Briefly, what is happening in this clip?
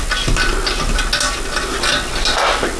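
A small 7 BA tap in a cube-type tap wrench, turned by hand to cut threads in a copper boiler backplate: irregular small metallic clicks and ticks.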